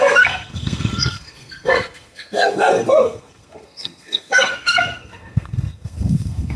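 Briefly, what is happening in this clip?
A group of dogs barking and yipping over and over, in runs with short pauses between them.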